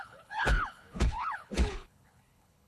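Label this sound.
punches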